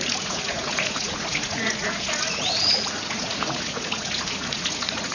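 Water trickling and pouring steadily into a penguin pool, with a short rising whistle about two and a half seconds in.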